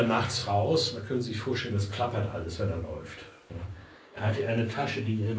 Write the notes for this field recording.
Bei der Besichtigung des Soul of Africa Museums. Der Klang der Stimmme des Museumsleiters Henning Christoph bei der Beschreibung seiner Exponate. Hier auch der Klang eines rituellen Medizinmann Kostüms. At a visit at the soul of africa museum. the sound of the voice of the director Henning Christoph giving a tour through his collection. Here the sound of a ritual mecine man costume. Projekt - Stadtklang//: Hörorte - topographic field recordings and social ambiences